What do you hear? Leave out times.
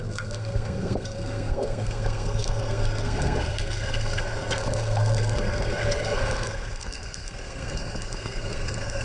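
Underwater ambience picked up by a diver's camera during a spearfishing dive: a steady low rumble of moving water with many scattered small clicks and crackles.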